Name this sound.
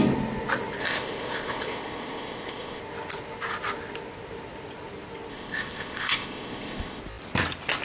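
clicks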